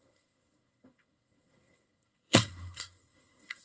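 An AEA HP Max .357 PCP air rifle firing a single shot: one sharp report about two and a half seconds in, with a short ringing tail.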